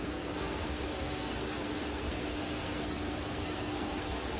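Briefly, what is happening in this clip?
Steady ambient rumble and hiss of a large indoor store, with a faint steady hum and no distinct events.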